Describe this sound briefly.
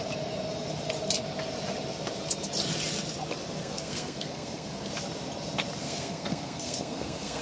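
A boat's engine running steadily with a low hum. A few light clicks and knocks come over it.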